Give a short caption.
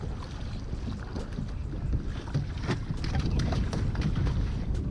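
Wind buffeting the microphone over choppy sea water, with a snoek splashing at the surface as it is hauled up to an inflatable boat.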